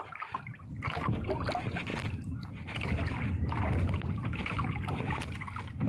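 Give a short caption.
Water sloshing and slapping against the hull of a small outrigger boat, with irregular sharp knocks and clicks throughout.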